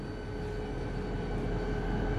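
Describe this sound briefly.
EMD SD40-2 diesel locomotive passing close at low speed.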